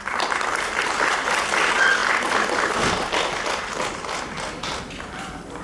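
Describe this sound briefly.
Audience applauding.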